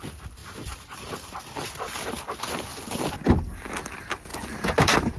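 A dog panting over faint footsteps, then two sharp clunks about a second and a half apart, the second as the Ford Bronco's rear swing gate is unlatched and swung open.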